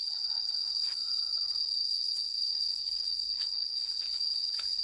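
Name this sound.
insects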